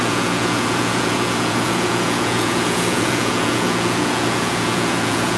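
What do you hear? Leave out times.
Steady low machine hum.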